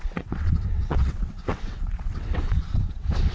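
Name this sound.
footsteps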